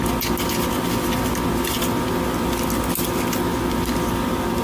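Scattered light clicks and taps of a small nut and a tool on a potentiometer's threaded bushing as the nut is fitted and tightened on a circuit board, one louder click about two and a half seconds in. A steady hum runs underneath.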